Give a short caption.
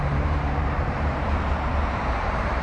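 Road traffic.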